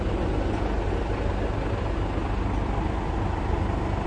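A truck's diesel engine idling steadily.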